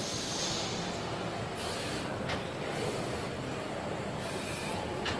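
Steady background din of a busy exhibition hall, with a few short hisses and two sharp clicks, one a little past halfway and one near the end.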